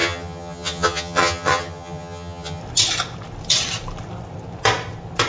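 Metal spatula scraping and clinking against the side of a metal wok while stirring a wet ground beef and tomato mixture: about ten separate sharp scrapes and knocks, a couple of them drawn out a little longer.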